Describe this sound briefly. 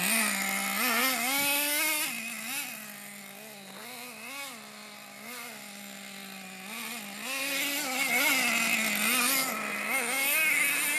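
Team Associated MGT 3.0 radio-controlled monster truck's small nitro engine revving up and down over and over as the truck is driven around, its high whine rising and falling in pitch.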